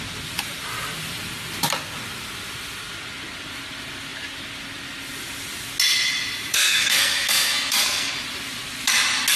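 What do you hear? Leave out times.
PVC coaster production machinery running with a steady hum.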